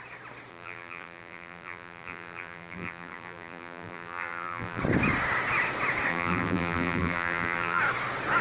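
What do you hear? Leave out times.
A flock of crows cawing, many voices overlapping in a faint, continuous chatter of short caws.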